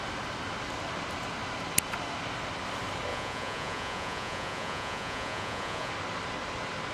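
Steady rush of fire-hose jets spraying water, over the hum of fire-appliance pumps running. A sharp click comes about two seconds in, and a short burst of hiss near the end.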